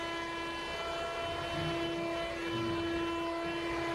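Excavator's engine running with a steady high whine over a rough low rumble while it digs and loads soil.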